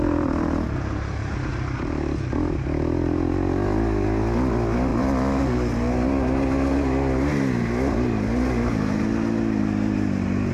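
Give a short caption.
KTM 250 SX-F four-stroke single-cylinder motocross engine heard on board while riding, revving up and down with the throttle.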